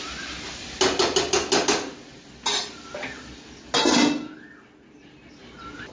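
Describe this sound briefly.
Drumstick-leaf saag sizzling in a stainless-steel kadhai while a steel spoon scrapes and taps against the pan.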